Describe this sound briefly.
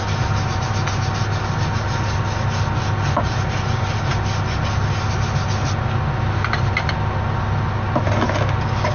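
Beeswax polish being rubbed by hand into the rough stone surface of a large Tropaeum bowerbanki ammonite fossil: soft, continual rubbing with a few small clicks, over a steady low hum from a running extractor fan.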